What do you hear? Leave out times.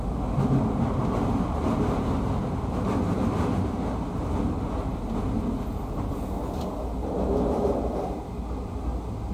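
Running noise heard inside a JR East 209-1000 series electric train's motor car, MoHa 209-1004, under way: a steady rumble of wheels on rail and car body noise that rises and falls a little in loudness.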